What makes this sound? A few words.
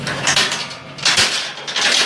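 excavator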